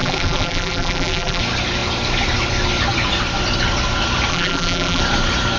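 Aquarium water circulating steadily: trickling, bubbling water over a low, steady hum, with a thin high tone running through it.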